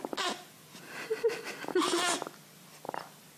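A baby straining to poop, grunting. There is a creaky grunt near the start and a louder, higher strained vocal sound a little past halfway.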